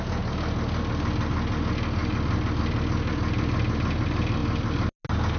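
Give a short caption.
A Kerala houseboat's engine runs steadily with a deep, even hum.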